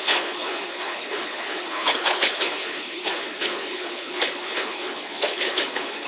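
A JNR 117 series electric multiple unit rolling past, its wheels clacking over the rail joints in irregular pairs and clusters over a steady rumble.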